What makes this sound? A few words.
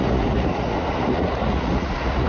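train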